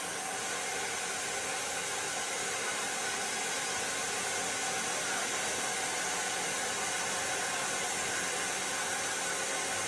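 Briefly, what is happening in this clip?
CNC metal spinning machine running steadily, its spindle turning a sheet-metal fan shell on the mandrel while the forming roller works it: a dense mechanical hum with a steady whine.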